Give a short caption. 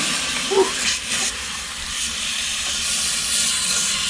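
Garden hose water rushing through a John Deere skid steer's diesel particulate filter and splashing into a wheel rim below: a plain-water rinse flushing soot out of the clogged filter. A few light knocks come first.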